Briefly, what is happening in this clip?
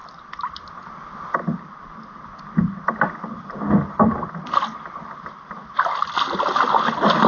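Water splashing and dripping around a fishing kayak, with knocks and clicks of paddle and gear against the hull, as a hooked fish is played and brought to a landing net.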